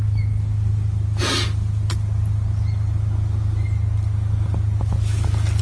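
A steady low hum, with one brief knock or rustle about a second in.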